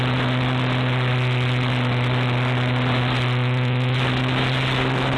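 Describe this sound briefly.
Steady drone of an RC model plane's electric motor and propeller, heard from a camera mounted on the plane, holding one low pitch with a rushing noise over it.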